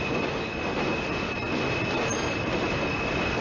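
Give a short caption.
New York City Subway train running on an elevated steel viaduct: a loud, steady rumble of wheels on rails.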